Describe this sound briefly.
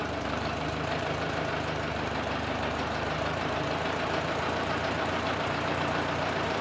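1953 Ford Golden Jubilee tractor's four-cylinder gasoline engine starting.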